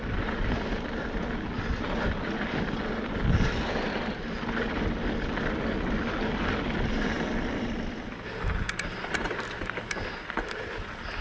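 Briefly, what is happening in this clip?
Mountain bike riding over a frozen sandy dirt trail: a steady rumble of tyres and wind on the bike-mounted camera.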